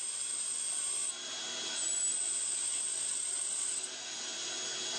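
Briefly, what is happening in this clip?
Hardinge T42 CNC lathe running: a steady high whine over a noisy hiss.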